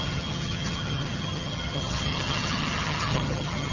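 Steady rumbling roar of a large fire burning through a multi-storey car park, with a thin steady high tone running through it and a small knock near the end.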